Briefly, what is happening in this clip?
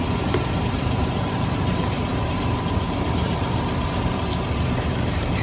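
Large coach's diesel engine idling steadily, a continuous low hum. A few short knocks stand out over it, from bags and luggage being handled.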